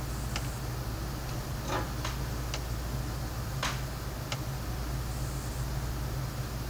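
Water drips ticking sharply and irregularly, about seven times, the loudest about three and a half seconds in, over a steady low rumble during a night thunderstorm.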